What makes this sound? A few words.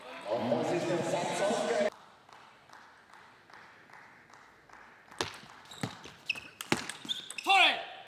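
table tennis ball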